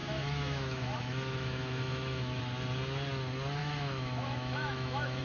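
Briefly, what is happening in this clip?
Chainsaw running at high revs while cutting.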